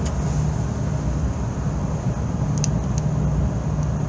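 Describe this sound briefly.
Steady low engine drone with a constant hum, heard from inside a car on a ferry's car deck.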